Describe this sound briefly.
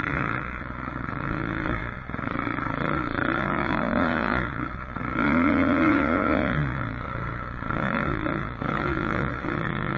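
Suzuki RM-Z450 four-stroke single-cylinder motocross bike ridden hard on a trail.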